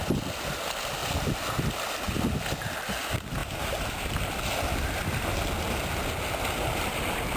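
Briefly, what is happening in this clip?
Wind buffeting the microphone in irregular gusts over a steady rush of water along a sailboat's hull.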